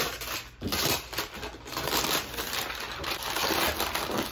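Clear plastic shrink wrap crinkling irregularly as it is pulled off a cardboard box set.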